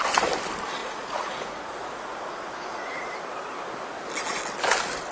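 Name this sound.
water splash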